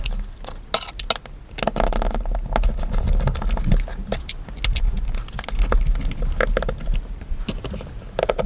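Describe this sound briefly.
Irregular clicks, knocks and scraping of a screwdriver and hands on the plastic housing of an electric drill as its housing screws are put in, over a steady low hum.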